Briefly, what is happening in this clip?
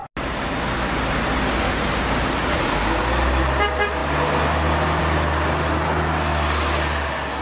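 A vintage double-decker bus's engine rumbling loudly as it passes close by amid street traffic noise, with a brief pulsed horn toot just before it goes past.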